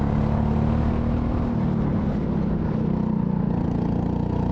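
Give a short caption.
Go-kart's small engine running at full speed while the kart is driven round the track, its pitch rising and falling as it speeds up and slows through the corners.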